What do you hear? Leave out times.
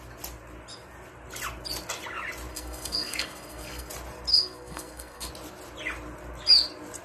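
Pet budgerigars chirping in short, scattered high calls, with brief rustling sounds in between.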